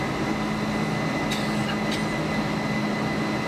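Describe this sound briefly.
Cabin noise of a Boeing 747-400 climbing out after takeoff: the steady drone of its Pratt & Whitney PW4056 turbofans heard through the fuselage beside the wing, with a steady low hum and a thin, steady high whine.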